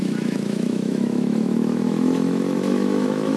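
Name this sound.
vehicle engine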